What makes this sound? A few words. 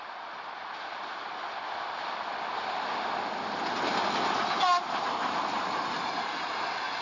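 passenger train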